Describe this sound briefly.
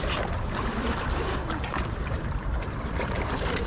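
Shallow seawater sloshing and lapping among shoreline rocks, over a low wind rumble on the microphone. A few short knocks and rustles come from a fabric fish bag being handled at the water's edge.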